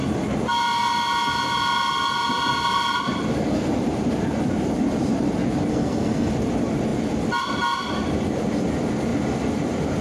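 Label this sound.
subway train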